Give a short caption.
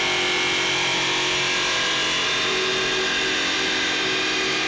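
CNC wood turning lathe running, its two cutters working a spinning wooden blank at the same time: a loud, steady machine hum with several held whining tones over a continuous cutting hiss.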